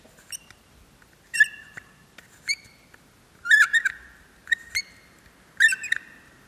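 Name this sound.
pram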